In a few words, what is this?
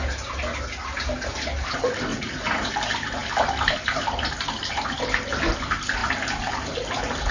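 running water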